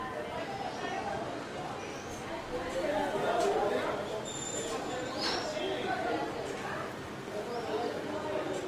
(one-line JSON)
{"title": "Asher St, Acre, Israel - Alley in Acre", "date": "2018-05-03 11:25:00", "description": "Alley, Horse, Tourist, Hebrew, Arabic, English, birds", "latitude": "32.92", "longitude": "35.07", "altitude": "9", "timezone": "Asia/Jerusalem"}